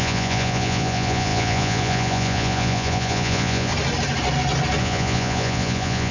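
Hot rod V8 engine idling steadily, with no revving. A thin steady whine sits above the exhaust and fades about three and a half seconds in.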